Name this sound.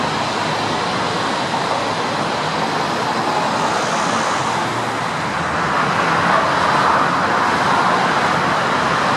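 road traffic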